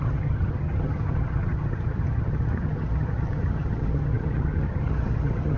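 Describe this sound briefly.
Car driving along at a steady speed: a steady low rumble of engine and tyre road noise.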